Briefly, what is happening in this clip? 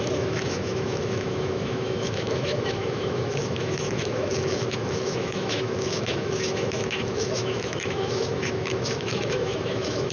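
Sharp scissors snipping through leather glued to fabric.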